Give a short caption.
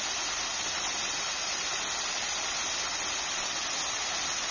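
A small waterfall pouring down a stepped stone masonry wall, splashing onto the ledges and the pool below in a steady, unbroken rush that is strongest in the high range.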